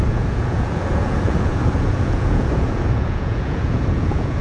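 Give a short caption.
Vehicle driving along a gravel road, heard from an exterior-mounted camera: steady wind buffeting on the microphone over a low tyre rumble, with three sharp ticks late on.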